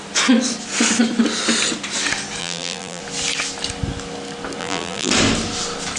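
A loud sudden thump in a small room about five seconds in, after a few brief voice sounds and soft clicks; a faint steady hum runs under the second half.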